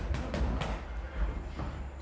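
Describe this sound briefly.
Boxing gloves smacking during sparring.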